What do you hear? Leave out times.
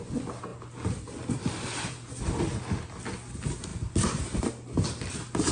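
Cookware being handled: a glass pot lid with a wooden knob is lifted and moved about over a nonstick pot. The lid and pot give scattered light knocks and clicks.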